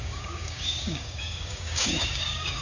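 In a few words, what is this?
animal call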